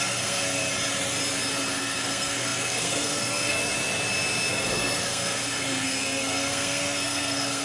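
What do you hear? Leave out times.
Vacuum cleaner running steadily on carpet: a continuous motor whine with a low tone that wavers slightly in pitch.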